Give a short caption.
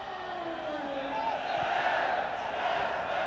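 Football stadium crowd noise with occasional dull thuds of the ball being kicked.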